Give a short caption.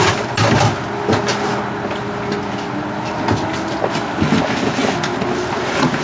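A few soft knocks over a faint steady hum.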